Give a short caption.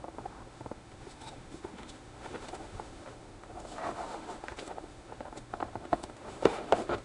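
Handling noise as a graphics card with a water block fitted is turned over and laid on a cardboard box.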